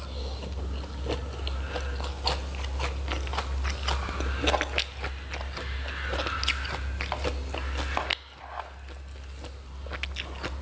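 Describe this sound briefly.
Close-miked chewing of a mouthful of food, with frequent wet mouth clicks and smacks, over a steady low hum.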